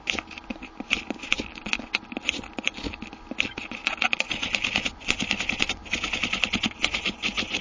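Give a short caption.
A vegetable peeler scraping strips off a carrot in repeated strokes over a wooden cutting board.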